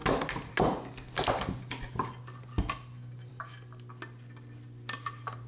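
Rubber bands being stretched around a two-part plaster slip-casting mold, snapping and knocking against the plaster as the mold is handled: a run of sharp snaps in the first half, then softer ticks and rubbing. A low steady hum sits underneath.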